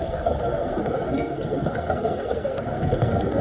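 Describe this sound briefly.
Scuba divers' exhaled bubbles from their regulators, bubbling and gurgling, heard underwater and muffled.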